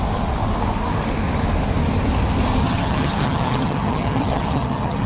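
Steady road traffic noise from a busy city street, a continuous rumble of passing cars and buses.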